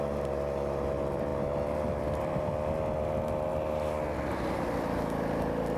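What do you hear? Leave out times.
The 134cc two-stroke engine of a tracked ski-propulsion unit running under load as it pushes a skier through deep, heavy snow. Its note holds steady.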